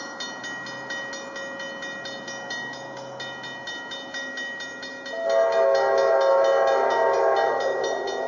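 Railroad grade-crossing bell ringing with rapid, even strikes. From about five seconds in, the multi-note horn of the approaching Amtrak locomotive sounds for about three seconds, louder than the bell.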